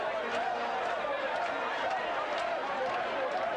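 A packed crowd of many voices talking and calling at once, a loud steady din, with a few short sharp clicks on top.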